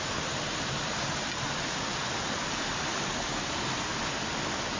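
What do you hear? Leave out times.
Small forest stream rushing and splashing over boulders in short cascades, a steady loud rush of water.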